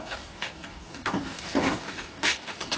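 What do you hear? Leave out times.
Bubble-wrap packing rustling and crinkling, with scattered knocks and scrapes against a large corrugated cardboard box as parts of an RC model plane kit are unpacked.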